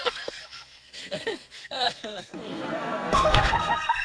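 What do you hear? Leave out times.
People laughing and snickering in quick repeated bursts.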